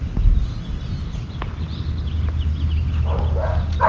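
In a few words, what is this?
dog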